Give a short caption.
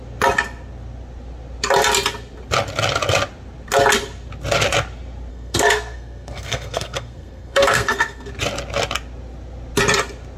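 Ice cubes dropped one at a time into an empty clear plastic blender jar, each landing with a sharp clack against the plastic and the cubes already inside.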